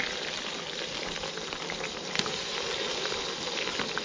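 Oil and fat sizzling in a cast-iron cauldron over a wood fire: a steady frying hiss with scattered small crackles and one sharper click about halfway through.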